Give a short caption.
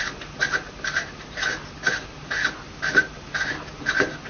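End fitting on the rod of a 12 V, 50 mm-stroke linear actuator being unscrewed by hand.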